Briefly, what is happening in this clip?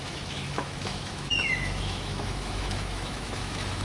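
Outdoor town ambience.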